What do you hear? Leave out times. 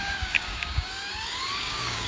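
Battery-powered string trimmer cutting grass.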